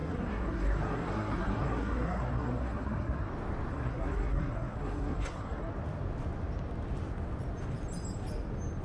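Street traffic noise: passing cars with a deep rumble, and a sharp click about five and a half seconds in.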